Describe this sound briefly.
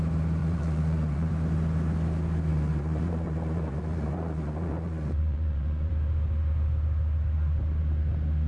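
Motorized outrigger boat under way: a steady engine drone under a loud rush of wind and water.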